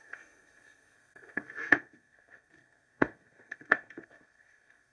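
Short sharp knocks and clunks of a connecting rod and tools being handled on a wooden workbench: a small cluster with the loudest about two seconds in, then two more knocks over the next two seconds.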